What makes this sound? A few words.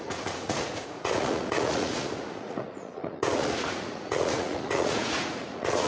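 gunfire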